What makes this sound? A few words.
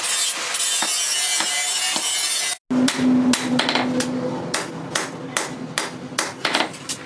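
hammer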